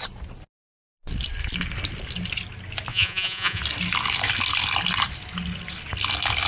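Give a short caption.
Tap water running into a plastic basin in a stainless steel sink while raw shrimp are rinsed by hand.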